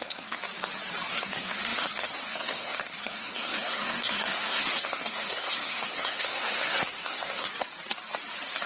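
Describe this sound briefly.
Steady rain falling on forest leaves and branches, a continuous hiss with many sharp close drops hitting.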